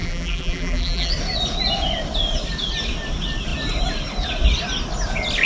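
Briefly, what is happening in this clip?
Wild birds singing and calling: a stream of high chirps, whistles and warbles.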